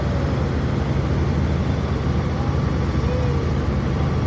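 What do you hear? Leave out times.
Helicopter rotor and engine noise heard inside the cabin: a loud, steady drone with a low hum underneath.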